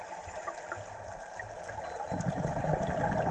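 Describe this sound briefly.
Scuba regulator breathing heard underwater.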